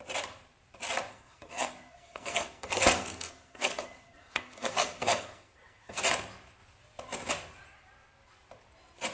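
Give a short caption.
Lemon rubbed against a flat stainless-steel hand grater, zesting off the yellow peel in a run of short, uneven scraping strokes.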